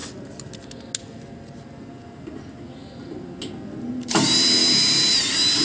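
Cordless drill-driver backing screws out of a planer's sheet-metal cover. A couple of faint clicks come first; then, about four seconds in, the motor starts with a high whine. The whine dips in pitch under load and falls away near the end as it winds down.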